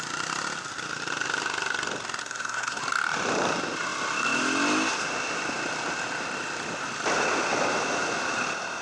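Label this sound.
motorcycle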